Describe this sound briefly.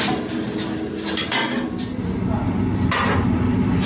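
Steel plate blanks clanking and scraping as they are handled, a handful of sharp metallic hits.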